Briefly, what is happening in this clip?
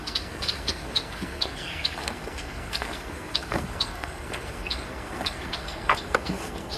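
Birds chirping in short, repeated calls over a steady low rumble, with a few sharper knocks of footsteps on wooden boards.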